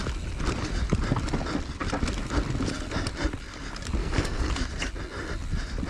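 Enduro motorcycle ridden over rough ground, with a steady low rumble and many irregular knocks and rattles from the bike.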